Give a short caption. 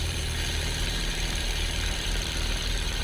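Kitfox light aircraft's engine and propeller running steadily.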